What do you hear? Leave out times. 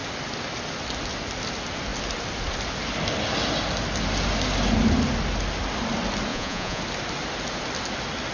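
Steady rain falling, an even hiss throughout.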